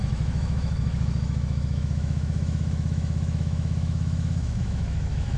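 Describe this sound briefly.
Harley-Davidson V-twin engine running under way. Its note drops and rises a few times with throttle and gear changes, over a steady rush of road and wind noise.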